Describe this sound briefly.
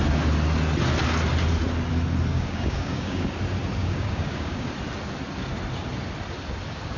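Road traffic: motor vehicles running past, the engine sound swelling, fading and swelling again.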